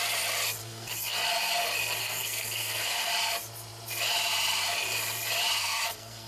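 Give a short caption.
Small bench belt sander running with a steady motor hum while a bicycle's metal bottom bracket shell is pressed against the belt in about five grinding passes with short pauses between, to clean up the shell.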